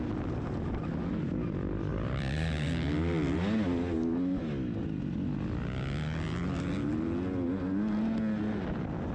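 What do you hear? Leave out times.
Motocross bike engine heard on board under race load, its pitch climbing and dropping again and again as the rider opens and closes the throttle through the gears and corners.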